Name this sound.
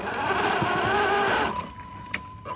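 RC truck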